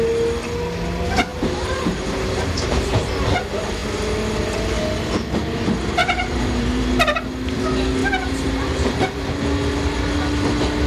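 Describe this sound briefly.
Sotetsu 5000 series electric motor car running under power: the Toyo Denki VVVF inverter and traction motors with right-angle cardan drive whine in several tones that climb slowly in pitch as the train gathers speed.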